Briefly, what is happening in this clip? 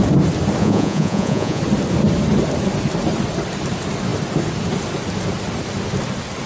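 A thunderstorm: steady rain with two rolls of thunder.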